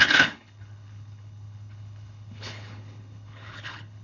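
A mouse moving inside a 3D-printed plastic exercise-wheel mouse trap: faint scratching and rustling about two-thirds of the way in and again near the end, over a steady low hum. A brief scrape comes in the first half second.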